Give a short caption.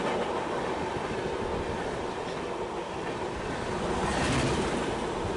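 An Indian Railways WAP-7 electric locomotive and the Shatabdi Express coaches behind it pass close on the next track.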